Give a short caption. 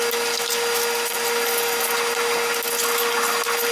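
Paracord being worked by hand into a knot: scattered small clicks and rubbing as the cord is pulled through and handled, over a steady faint electrical hum.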